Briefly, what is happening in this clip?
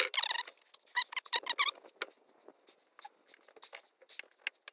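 A 19 mm socket ratchet clicking rapidly as the nut on the old rear shock absorber's mount of a Lada 2107 is run off.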